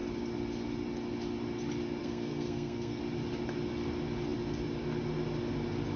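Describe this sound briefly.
A small dog gnawing and chewing a stick-like chew treat: faint, scattered wet clicks.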